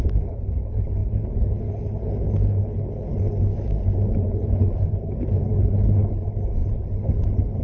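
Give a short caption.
Steady low rumble of wind buffeting the microphone and wide gravel tyres (Panaracer GravelKing SK 700x43) rolling fast over a rough dirt road, with scattered small clicks and rattles from the bike over the bumps.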